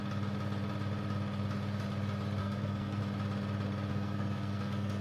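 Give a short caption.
Super 8 film projector running.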